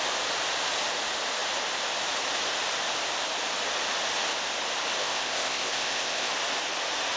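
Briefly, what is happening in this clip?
Waterfall: a tall fall of water dropping down a rock face, making a steady, even rush that does not change.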